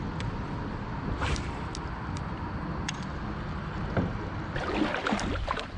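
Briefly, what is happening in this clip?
Water splashing and sloshing around a kayak being moved through a shallow river, with a few sharp knocks and a steady low rumble.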